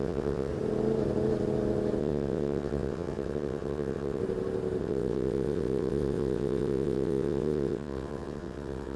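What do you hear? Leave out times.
Yamaha MT-10's crossplane inline-four engine running under way, heard from the rider's seat.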